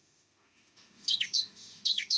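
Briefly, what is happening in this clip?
Bar-winged prinia (ciblek) calling.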